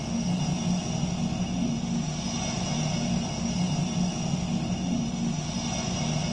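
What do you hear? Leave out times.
F/A-18 Hornet's twin General Electric F404 turbofans running at taxi power: a high turbine whine over a steady low hum.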